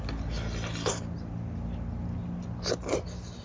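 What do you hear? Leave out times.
Close-up eating sounds of a man eating a boiled tuna head by hand: lips smacking, slurping and sucking meat and broth off the bones and his fingers.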